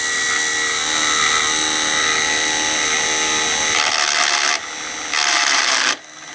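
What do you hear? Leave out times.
Small electric motor of a mini wood lathe running steadily while a file is held against the spinning poplar handle, a rasping scrape that rises and falls as it cuts.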